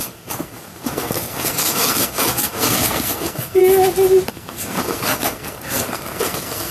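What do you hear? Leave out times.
Pocket knife cutting into the taped seams of a cardboard box: irregular scratchy scrapes, rustles and small clicks.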